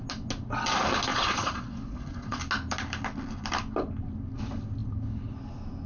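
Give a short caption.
Plastic water bottle being handled.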